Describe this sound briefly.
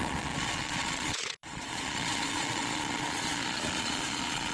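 Truck-mounted mobile crane's diesel engine running steadily while it lowers a heavy load, with a steady hum throughout.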